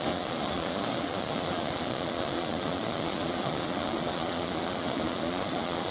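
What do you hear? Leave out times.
Multi-tiered waterfall pouring over stepped rock ledges.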